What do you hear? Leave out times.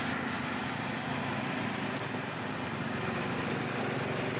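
Steady background noise of road traffic, with vehicle engines running and passing.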